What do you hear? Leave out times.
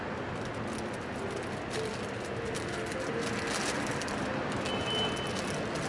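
Steady city street traffic noise.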